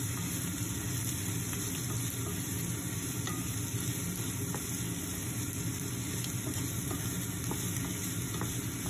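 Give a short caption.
Diced onions frying in a stainless steel saucepan with a steady sizzle, stirred with a wooden spoon that taps and scrapes faintly against the pot.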